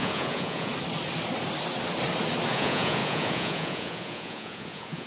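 Steady rushing noise of surf and wind, with no distinct knocks or voices; it eases slightly near the end.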